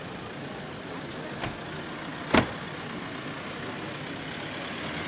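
Steady outdoor background noise of traffic and people at a busy railway station forecourt, with one sharp knock about two and a half seconds in and a fainter one shortly before it.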